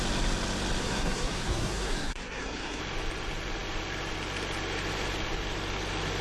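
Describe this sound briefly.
Construction-site machinery engines running steadily at a constant pitch.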